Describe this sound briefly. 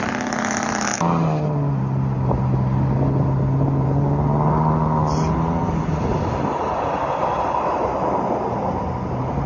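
Pickup truck engines revving hard as the trucks spin their tyres through a flooded mud field, with tyres churning through mud and water.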